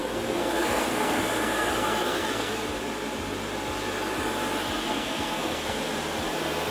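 Intellihot gas tankless water heater running at high fire: a loud, steady rush of its burner and combustion blower. It swells within the first second as the front cover comes off.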